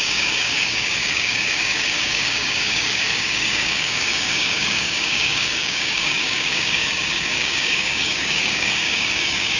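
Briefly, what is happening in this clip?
Soft-wash spray gun jetting roof-cleaning solution onto asphalt shingles at low pressure.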